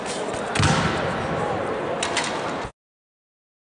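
Echoing indoor-arena noise of background chatter, with one loud thud about a second in and a few sharp clicks later. The sound then cuts off abruptly to dead silence near the end.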